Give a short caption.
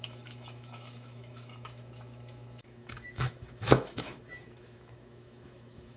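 Large kitchen knife cutting through the root end of a leek onto a wooden cutting board: a few sharp knocks of the blade on the board.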